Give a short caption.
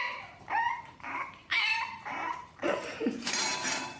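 A puppy whining and barking in a string of short calls that bend up and down in pitch, some of them wavering.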